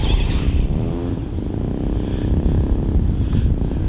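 Losi Promoto MX 1/4-scale electric RC dirt bike's motor whining as it revs up and eases off on the throttle, over a heavy rumble of wind on the microphone.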